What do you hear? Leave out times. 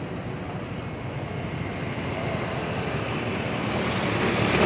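A motor vehicle's engine running.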